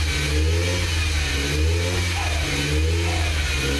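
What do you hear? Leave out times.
Nissan 200SX engine starting for the first time after a rebuild.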